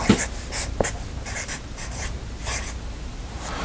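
Felt-tip marker writing on a paper flip chart pad: a series of short, faint scratchy strokes.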